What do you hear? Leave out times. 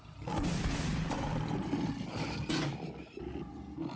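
A lion growling and roaring loudly as it charges, in two long bouts with a short break in between.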